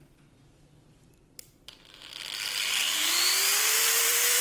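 Makita 9553B angle grinder starting: after two short clicks its motor spins up gently, the whine rising in pitch over about a second and a half before it settles into a steady full-speed run. This slow run-up is the work of a soft-start module wired in after the switch.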